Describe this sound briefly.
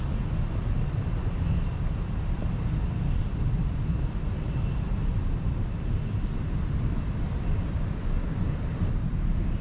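Steady rushing noise with a heavy, uneven low rumble: wind buffeting the action camera's microphone while it is carried along the path.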